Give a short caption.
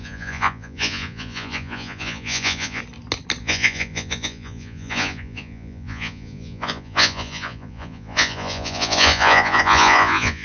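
Plastic toy food pieces being handled and fitted together: scattered light clicks and taps of hard plastic.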